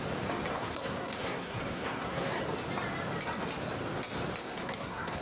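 Metal cooking utensils clacking irregularly against a pan over a steady sizzle of frying, a street-food stall at work.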